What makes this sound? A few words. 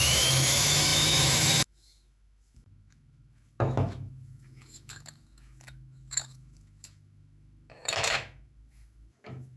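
drill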